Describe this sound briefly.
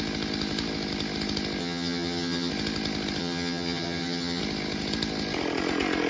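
Stihl MS 881 large two-stroke chainsaw engine running steadily at an even pitch.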